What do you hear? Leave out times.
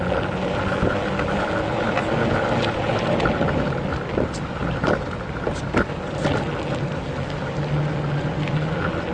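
Ride-along noise of a bicycle rolling over paving and asphalt: a steady rush of tyre and wind noise, broken by scattered sharp rattling knocks as it goes over bumps.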